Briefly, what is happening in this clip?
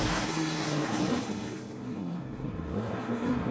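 Nissan Maxima doing a burnout.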